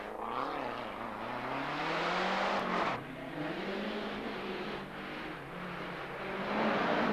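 Rally car engine accelerating hard, its pitch climbing and dropping back at each gear change, growing louder about six and a half seconds in as it comes closer.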